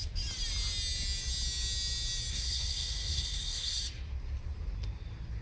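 A high-pitched steady buzz with a brief break near the start, cutting off suddenly about three and a half seconds in, over a low rumble.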